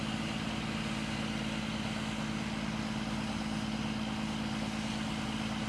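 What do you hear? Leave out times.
Fire truck engine running steadily: an even engine hum holding one strong, steady pitch.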